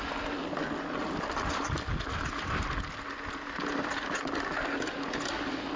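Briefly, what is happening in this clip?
Mountain bike rolling fast along dirt singletrack.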